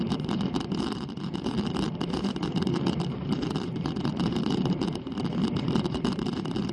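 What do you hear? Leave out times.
Steady ride noise of a road bike climbing on asphalt, heard through a handlebar-mounted action camera.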